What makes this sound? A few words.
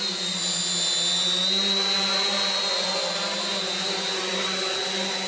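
quadcopter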